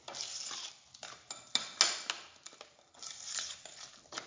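A spoon stirring thick cake batter in a glass bowl, scraping and clinking against the glass in irregular strokes, with one louder clink about two seconds in.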